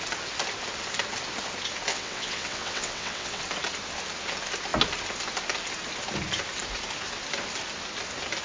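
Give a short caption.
Steady rain, an even hiss flecked with scattered close drop hits.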